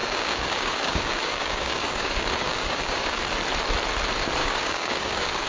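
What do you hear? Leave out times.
Heavy rain pouring steadily as a dense hiss.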